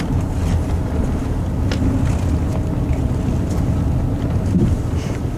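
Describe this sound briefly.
Car interior noise while driving slowly.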